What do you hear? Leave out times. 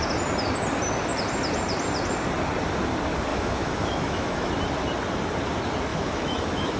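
Shallow river running steadily over a stony bed, a constant rushing of water.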